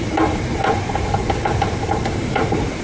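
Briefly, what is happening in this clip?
Hand screwdriver driving the small screw that holds the optical drive into a laptop's plastic base.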